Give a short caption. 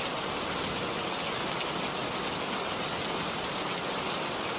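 Heavy rain falling in a steady, even hiss, mixed with muddy floodwater rushing down a hillside.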